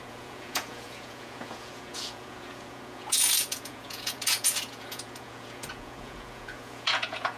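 Small glass test tubes clinking and rattling against one another as they are handled and rinsed: a single click near the start, then three short bursts of clinking from the middle to near the end.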